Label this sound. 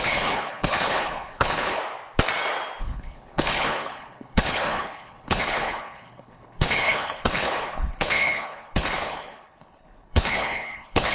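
pistol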